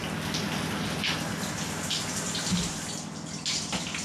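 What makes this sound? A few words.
water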